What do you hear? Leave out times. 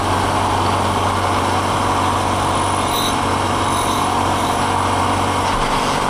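Vertical milling machine running steadily.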